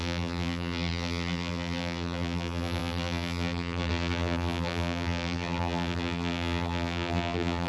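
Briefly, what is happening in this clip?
Jet engines of a twin-engine widebody airliner at takeoff power during its climb-out, a steady loud rumbling engine noise.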